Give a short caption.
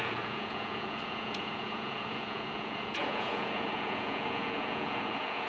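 Large milling machine running with a steady mechanical hum.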